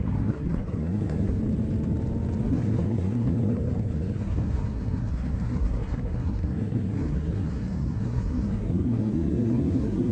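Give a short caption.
Sport motorcycle engine under way, buffeted by heavy wind rush on the microphone.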